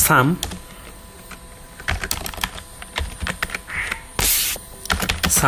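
Typing on a computer keyboard: a scatter of quick key clicks, with one louder burst about four seconds in.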